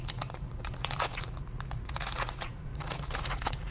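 Small plastic bag of diamond-painting drills crinkling as it is handled, a faint, irregular run of crackly rustles.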